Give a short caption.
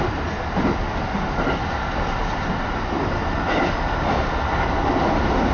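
Cabin noise of a Joetsu Line local train running between stations: a steady rumble with the wheels knocking over rail joints now and then.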